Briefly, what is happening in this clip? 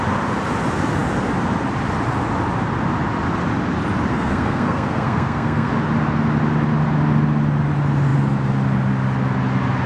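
Steady road traffic noise.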